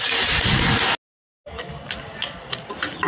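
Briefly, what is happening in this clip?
A steel spoon scraping and clinking as cooked chutney ingredients are scooped out of a pan into a stone mortar.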